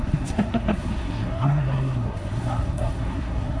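Steady low rumble of wind buffeting the microphone on an open boat, with indistinct voices in the background.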